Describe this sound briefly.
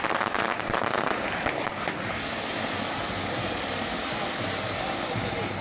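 Ground firework fountains hissing as they spray sparks.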